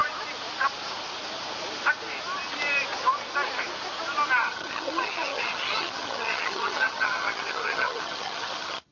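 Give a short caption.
A man speaking into a microphone, reading a speech aloud over a steady hiss.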